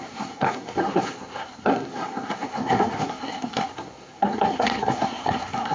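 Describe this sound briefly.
A wooden chopstick stirring sticky glue-and-detergent slime in a clear plastic bowl, with irregular clicks and knocks of the stick against the bowl.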